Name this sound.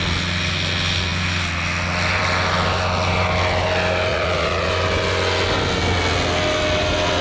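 paramotor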